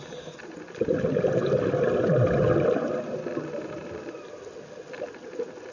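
Scuba diver's exhaled breath bubbling out of the regulator, heard underwater. The bubbling starts suddenly about half a second in and fades out over the next two to three seconds.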